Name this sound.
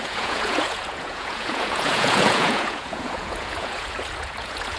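lake waves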